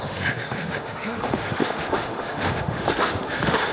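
Soft, irregular footfalls and rustling through field grass, with a few faint high bird chirps near the start.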